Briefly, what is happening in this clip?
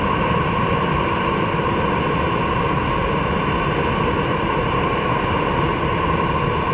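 Airbus A340-300's four CFM56 turbofan engines running at taxi power: a steady jet whine over a rumble, holding an even level throughout.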